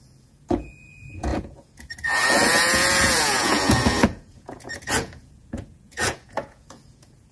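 Milwaukee cordless drill-driver whirring for about two seconds as it drives a small screw home, its pitch shifting as it runs. Light clicks and taps of the driver and parts come before and after.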